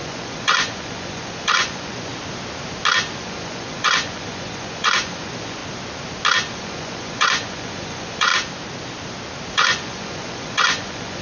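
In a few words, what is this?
clicks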